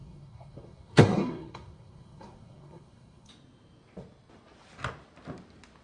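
A single loud bang about half a second in, with a brief ringing after it, followed by several lighter knocks and clicks. A low hum fades out partway through.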